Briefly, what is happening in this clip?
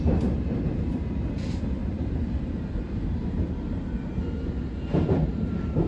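London Underground Circle line train running through a tunnel, heard from inside the carriage: a steady low rumble.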